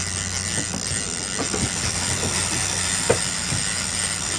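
Fishing reel being cranked while a hooked sockeye salmon is brought in, with irregular clicks and ticks from the reel. Under it runs the steady hum of the boat's outboard motor at trolling speed.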